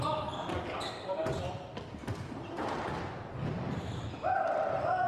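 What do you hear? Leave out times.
A squash rally: the ball is struck by racquets and smacks off the court walls again and again, each hit echoing in the enclosed court, with sneakers squeaking on the hardwood floor.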